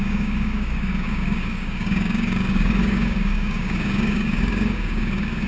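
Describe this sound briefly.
Kart engine heard from on board, running steadily at low revs and idling as the kart rolls slowly through the pit area.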